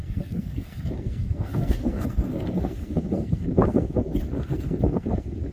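Wind blowing across the microphone: a continuous, gusting low rumble.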